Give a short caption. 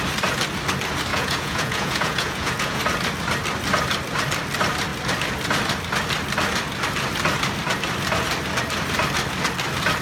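1930 weaving loom running, a loud, unbroken mechanical clatter of rapid wooden and metal knocks.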